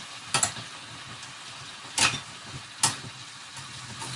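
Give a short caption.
Spatula or spoon clinking and scraping in a frying pan of chicken wings being sautéed, with scattered knocks of utensils and dishes throughout.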